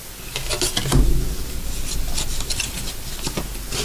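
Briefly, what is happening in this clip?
Cardboard baseball cards being flipped through by hand, sliding and rubbing against each other, with several sharp card snaps scattered through.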